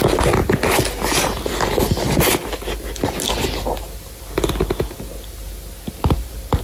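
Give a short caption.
Hands handling a leather sneaker, fingers rubbing and pulling at the padded collar and lining.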